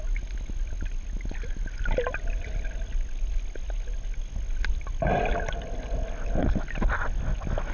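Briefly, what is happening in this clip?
Muffled underwater sound through a GoPro's waterproof housing.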